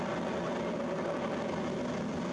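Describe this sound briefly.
A steady, loud mechanical drone with a low hum and many faint steady tones, unchanging throughout, like a distant engine running continuously.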